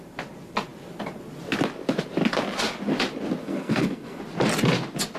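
Door handling and a run of irregular knocks and clicks in a room.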